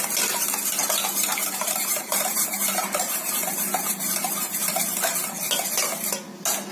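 A metal spoon beating eggs and sugar in a stainless steel bowl, making a quick, continuous run of clinks and scrapes against the bowl, stopping with a final clink near the end.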